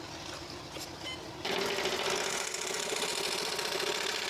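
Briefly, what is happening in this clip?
A few light clicks while the scroll saw is stopped.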